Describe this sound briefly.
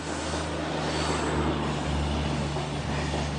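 Passing passenger train on a curving ghat line.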